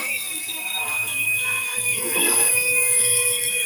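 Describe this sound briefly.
Quadcopter's four motors and propellers whining steadily in flight, a high, even tone that wavers only slightly as it holds position.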